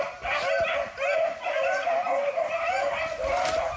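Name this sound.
dog pack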